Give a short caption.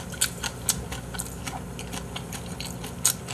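A person eating beef small-intestine hot pot and rice close to the microphone.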